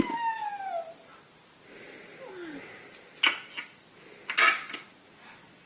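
A baby's high squeal that falls in pitch, a meow-like cry, then a softer falling coo. About a second apart, two sharp knocks come from the wooden ramp toy.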